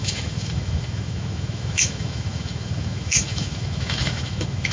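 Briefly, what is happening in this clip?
Hand pruning shears snipping through small branches of a young yellow apricot (mai) tree.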